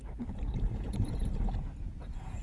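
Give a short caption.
Muffled underwater noise around a diver: a steady low rumble with scattered clicks and some gurgling.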